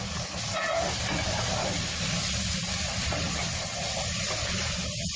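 Squash pieces sizzling in hot oil in a stainless steel saucepan while being stirred with a ladle, with a few clicks of the ladle against the pot about half a second in.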